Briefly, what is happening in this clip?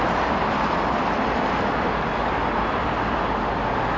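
ER2T electric multiple unit approaching on curved track: a steady rumble.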